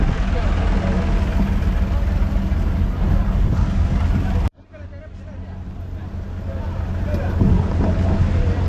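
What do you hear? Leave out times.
Steady low rumble of a moored fishing boat's engine running, with voices in the background.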